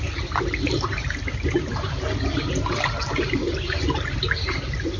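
Water sloshing and splashing in a plastic basin as hands work through eels to clean them, with many small irregular splashes over a steady low rumble.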